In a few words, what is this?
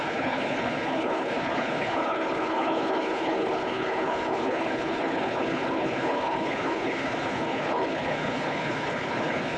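train horn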